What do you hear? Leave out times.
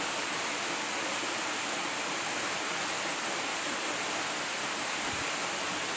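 Waterfall falling onto rocks and a shallow pool: a steady, even rush of water with a strong hiss.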